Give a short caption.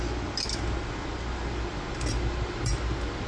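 A few separate light clinks of glass and metal as small oil lamps are handled, their glass chimneys knocking against the metal burners.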